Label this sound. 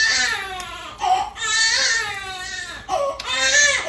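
baby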